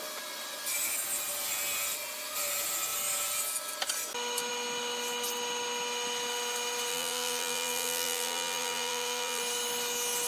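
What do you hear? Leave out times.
Woodworking machines running with a steady machine hum.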